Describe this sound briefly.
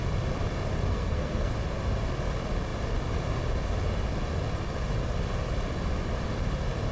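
Steady hiss with a low rumble underneath, unchanging throughout; no voices or ball strikes stand out.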